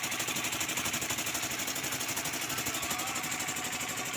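Fishing boat's engine idling with a fast, even chugging beat.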